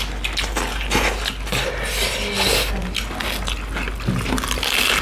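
Eating sounds: chewing and crunching raw cabbage leaves, with hands squishing and mixing curry and rice. The sound is an irregular run of short clicks and crunches.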